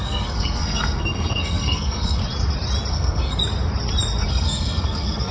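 Outdoor ambience: a steady high insect chirring with a few faint bird chirps over a low background rumble, and one sharp click about five seconds in.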